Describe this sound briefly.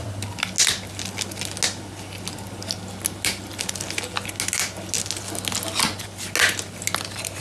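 Thin slices of dry, old Svoboda factory soap snapped and crumbled between the fingers: a string of sharp, crisp cracks at irregular intervals, with soft crumbling of chips in between.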